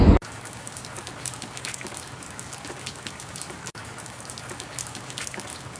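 A metro train running, heard from inside the car, with a loud low rumble that cuts off abruptly under half a second in. Then light rain on a wet pavement: a soft steady hiss with many scattered drop ticks.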